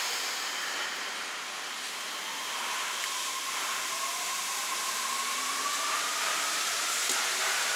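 Yui Rail monorail train pulling out of the station: a rising motor whine as it picks up speed, over the steady running noise of the train. A single sharp click sounds near the end.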